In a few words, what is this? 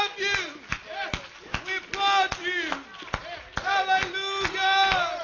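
hand clapping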